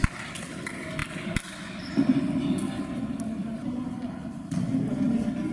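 A futsal ball being kicked on an indoor court: about three sharp thuds in the first two seconds, in a large sports hall, over the shouts and chatter of players and spectators.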